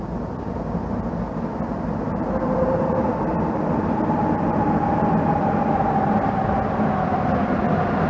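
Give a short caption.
Sapporo Municipal Subway Tozai Line rubber-tyred train arriving at the platform.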